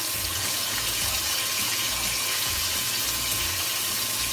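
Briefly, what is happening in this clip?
Chopped garlic and onion sizzling steadily as they sauté in oil in a stainless-steel pot.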